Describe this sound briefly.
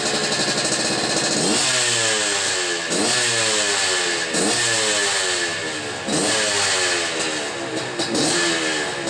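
Suzuki TS125's two-stroke single-cylinder engine running through its exhaust: idling.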